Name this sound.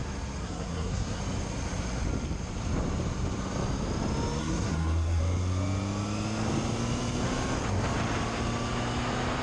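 motorcycle engine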